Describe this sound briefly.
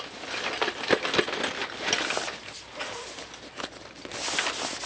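Zipper on a black fabric case being worked open and closed close to the microphone, with the textured fabric rubbing and scratching between pulls.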